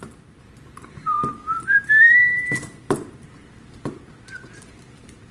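A person whistling one note that rises in small steps for about a second and a half, then a brief second whistled note. Between them come a few sharp light clicks of a small metal tool pressing on a steel link bracelet.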